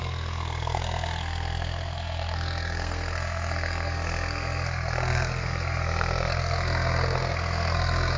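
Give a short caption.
John Deere 5050D 4WD tractor's three-cylinder diesel engine running steadily under load while it pulls a tillage implement through the soil. It grows louder as the tractor draws near.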